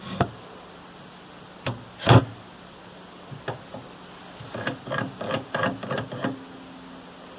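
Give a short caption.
Plywood escape wheel and frame parts being handled and fitted onto an axle: a few wooden knocks and clicks.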